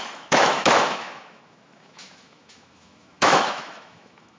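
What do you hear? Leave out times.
Pistol shots fired in quick strings of two and three.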